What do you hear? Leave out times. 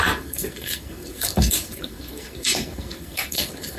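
Close-miked mouth sounds of someone eating chicken wings: irregular crunches and moist chewing.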